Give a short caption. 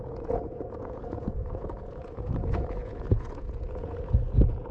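Onewheel GT electric board riding over a dirt trail: a steady hub-motor whine under the rumble of the tyre.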